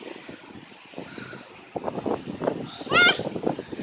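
Bare feet bouncing on an inflatable jumping pillow: a run of irregular dull thuds on the air-filled cushion, with a short high-pitched squeal about three seconds in, the loudest sound.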